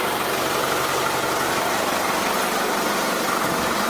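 Diesel engine of a truck tractor unit idling steadily with a low, even hum.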